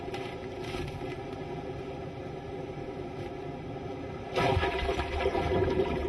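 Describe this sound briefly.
Hurricane wind and driving rain, a steady rush.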